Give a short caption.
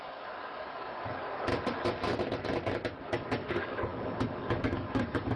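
Shipboard naval cannon firing at sea.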